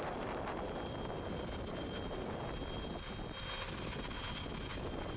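Strong wind buffeting the microphone in a loud, uneven rumble, with a steady high-pitched whine held over it throughout.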